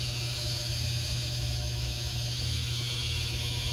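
Steady machine hum with a high hiss, unchanging throughout.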